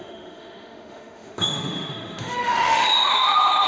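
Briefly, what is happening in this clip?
Volleyball play in a large echoing sports hall.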